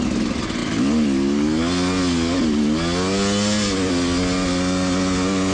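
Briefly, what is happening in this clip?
Dirt bike engine running under way at trail speed, its pitch rising and falling with the throttle.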